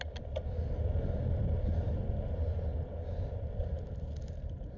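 Steady wind and road rumble from riding a road bicycle, heard on a bike-mounted camera's microphone, with a few sharp clicks in the first second. It eases off slowly toward the end.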